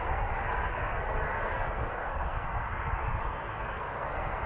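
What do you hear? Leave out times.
Jet engines of a taxiing Boeing 737 running steadily at low taxi power, a continuous roar with a low rumble underneath.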